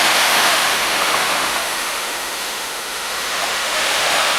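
Gentle surf washing onto a sandy beach: a steady hiss of small waves that eases off about halfway through and builds again near the end.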